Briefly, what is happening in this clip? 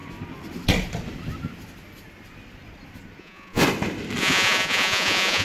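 Aerial firework shells bursting overhead.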